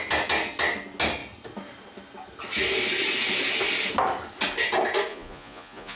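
Kitchen utensils and dishes clattering and knocking while someone rummages for a mixing spoon. A steady rushing hiss runs for about a second and a half in the middle, between the bouts of clatter.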